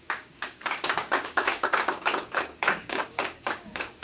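A small group of people applauding, with separate claps clearly audible. It starts about a third of a second in and runs on.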